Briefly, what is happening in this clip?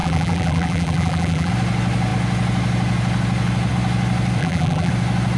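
Vertical band resaw running with a steady machine hum, cutting old coconut wood.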